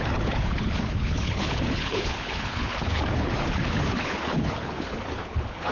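Wind buffeting the onboard camera's microphone, with water washing along the A-Class catamaran's hulls. There are two short knocks near the end.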